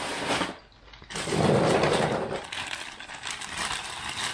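Handling noise of someone gathering small parts: rustling and light clinking in two bursts, the second and louder one from about one and a half seconds in.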